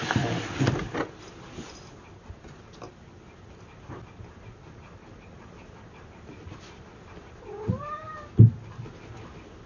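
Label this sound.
cat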